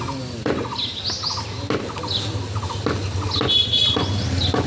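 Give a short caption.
A cleaver chopping beef on a wooden log block.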